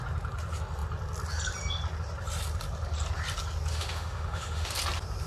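Outdoor ambience: a steady low rumble, with a few short bird chirps about one and a half seconds in and scattered short rustles or cracks in the second half.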